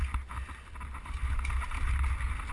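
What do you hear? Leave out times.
Wind buffeting the camera microphone on a moving mountain bike, a steady low rumble. Over it come a few sharp clacks of the bike jolting over bumps.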